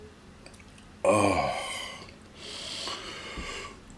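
A man's sudden disgusted groan from the throat, falling in pitch and trailing off breathily, as he reacts to the taste of a cricket he is eating. It is followed by a long breath blown out through pursed lips.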